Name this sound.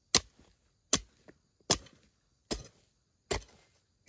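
chopping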